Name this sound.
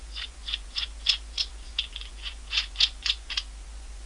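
microscope stand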